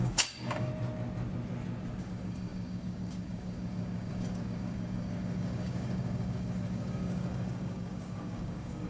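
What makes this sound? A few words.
fire alarm pull station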